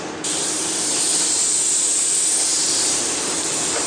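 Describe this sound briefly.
Paint spray gun hissing steadily as it coats corrugated metal roofing.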